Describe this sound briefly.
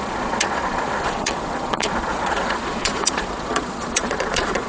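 Irregular clicks, taps and light knocks of plastic parts and a power cord being handled. The sewing machine's motor is not running.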